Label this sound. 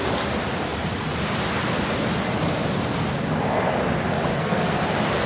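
ocean waves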